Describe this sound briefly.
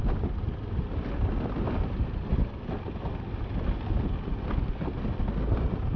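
A motorcycle on the move, heard mostly as wind over the microphone, with steady road and engine noise underneath.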